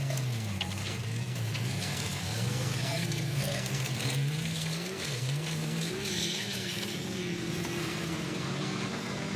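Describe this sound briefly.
Several stock-car engines racing on a dirt track, their pitch rising and falling again and again as the cars accelerate and lift off.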